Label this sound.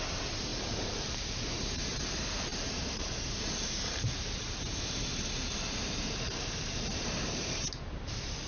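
airbrush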